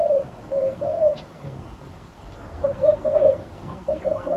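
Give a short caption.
Spotted dove cooing.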